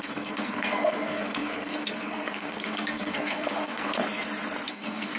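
Marinated chicken pieces deep-frying in hot oil in a kadhai: a steady sizzle and bubbling, dotted with many small crackles.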